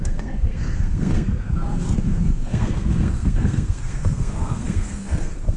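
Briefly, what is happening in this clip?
Mountain bike riding a waterlogged, muddy trail: a steady low rumble of wind buffeting the handlebar-mounted camera's microphone, mixed with tyre and frame noise over wet ground and through puddles.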